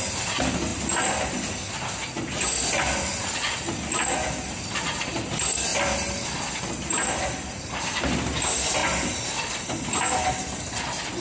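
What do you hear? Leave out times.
Automatic roll-film sachet packaging machine running through its cycle.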